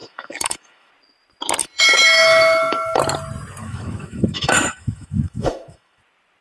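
Hard stone pieces knocking and clinking against each other as split rock is moved about. About two seconds in, one loud strike rings out with a bright ringing clang that dies away over about a second.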